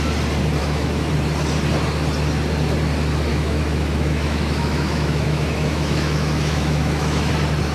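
Radio-controlled stock-class race trucks running laps on an indoor dirt track, their motors whining faintly as they pass, over a steady low hum in the hall.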